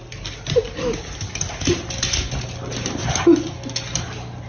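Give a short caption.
Small dogs' claws clicking and pattering on a hard floor as they scamper about and dig into a dog bed after a toy, with a few short dog vocal sounds mixed in.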